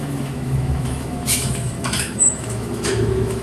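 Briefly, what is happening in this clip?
Inside a passenger train coach rolling slowly: a steady low running rumble and hum.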